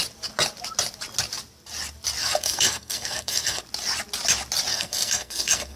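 A utensil beating thick quinoa-and-egg batter in a stainless steel bowl, clicking and scraping against the metal in an irregular run of strokes, with a brief pause about one and a half seconds in.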